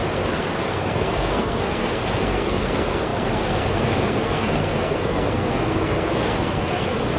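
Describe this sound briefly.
Motor yacht cruising through the inlet: steady wash of water and waves off the hull with the low hum of its engines, and wind buffeting the microphone.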